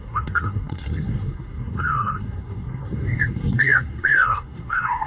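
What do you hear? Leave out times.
Small dog whining in excitement, a string of short high-pitched whines that slide up and down in pitch, one after another.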